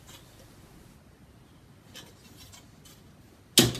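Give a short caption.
Grey plastic model-kit sprues being handled, lifted out of a box and laid on a stack.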